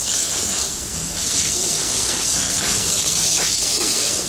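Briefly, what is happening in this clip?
Water running from a coiled garden hose.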